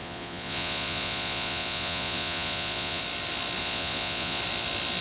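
A Kingtex industrial sewing machine starts running about half a second in, then keeps a steady, loud run at speed with a high hiss while stitching knit fabric.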